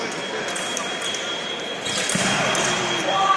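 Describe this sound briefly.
Saber fencing in a large hall: fencers' feet stamping on the pistes amid voices.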